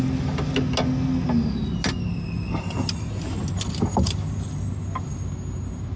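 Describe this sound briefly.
Irregular metallic clicks and clinks of a wrench working the nut on a car's stabilizer link as it is tightened.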